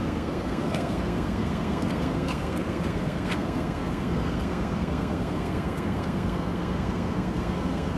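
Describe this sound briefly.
Steady low hum of a large ship's engines carrying across the water, with light wind on the microphone.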